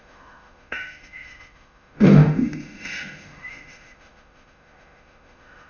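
Wax crayon rubbing on notebook paper during colouring, with one loud, sudden knock about two seconds in.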